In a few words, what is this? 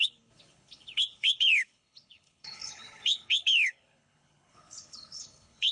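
bulbul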